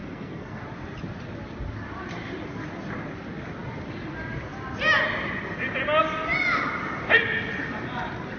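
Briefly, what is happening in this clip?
Hall crowd murmur.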